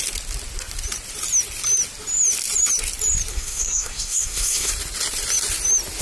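A small bird's high, thin peeping calls: short up-and-down chirps, about ten of them at roughly two a second, starting about a second in. Dry leaves rustle at the start and again about halfway through.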